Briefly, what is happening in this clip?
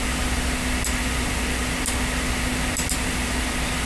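Computer mouse clicking: six faint, sharp clicks, the last four in two quick double-clicks, over a faint steady hum.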